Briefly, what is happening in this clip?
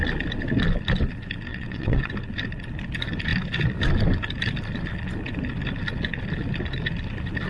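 Bicycle rolling along a gravel road: a continuous low rumble of tyres on gravel and wind on the microphone, broken by frequent short knocks and rattles from the bike going over bumps.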